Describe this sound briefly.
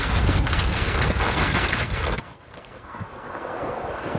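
Rushing noise of a fast downhill ski run: wind buffeting the microphone and skis hissing on hard snow.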